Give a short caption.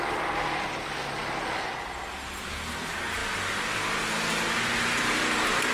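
GAZ-69A jeep's four-cylinder engine driving.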